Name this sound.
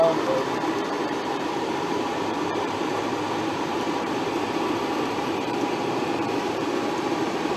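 armoured vehicle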